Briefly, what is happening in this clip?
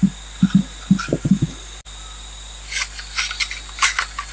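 A machete striking and shaving a green bamboo stake.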